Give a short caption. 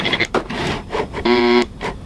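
Sped-up sound of a robot arm and electrical vacuum gripper at work: rapid clicking and whirring in quick clusters.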